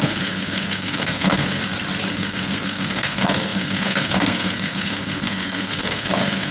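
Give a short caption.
NISA electric mechanical calculator running an automatic division: its stepped-drum mechanism clatters rapidly and continuously over the hum of the electric motor.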